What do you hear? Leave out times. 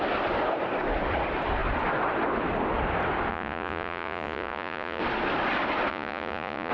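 Loud, steady jet noise from Aermacchi MB-339 jet trainers flying past, their Rolls-Royce Viper turbojets making a dense whooshing noise that slowly swirls up and down in pitch.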